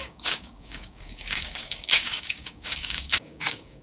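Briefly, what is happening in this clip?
A kitchen knife chopping garlic cloves on a plastic cutting board, making irregular runs of short sharp knocks.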